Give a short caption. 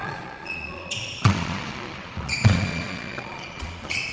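Badminton rally.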